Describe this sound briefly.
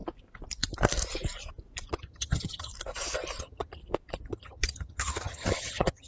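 Close-miked chewing and biting of braised pig tail: wet mouth sounds with irregular clusters of sharp clicks, coming and going in short runs.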